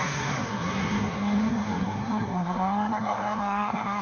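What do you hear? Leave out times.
BMW E30 rally car's engine revving hard on a gravel stage, its pitch climbing and dropping over and over as it changes gear and lifts off for corners.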